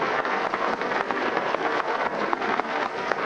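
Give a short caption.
An audience claps and applauds.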